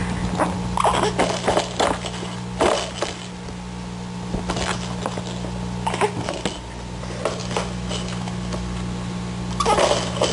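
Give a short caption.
A baby's short vocal sounds.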